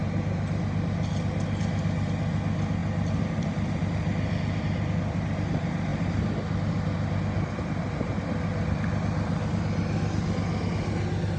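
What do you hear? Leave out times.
A vehicle engine idling steadily: a constant low drone with no change in speed.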